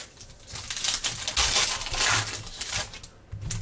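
Foil trading-card pack wrappers crinkling and cards being handled, with a rapid patter of small clicks and two louder rustles about one and a half and two and a quarter seconds in.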